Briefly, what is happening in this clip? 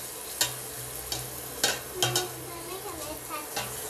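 Onion and green, red and yellow peppers sizzling in oil in a stainless steel pot while a metal spoon stirs them, clinking sharply against the pot again and again at irregular intervals.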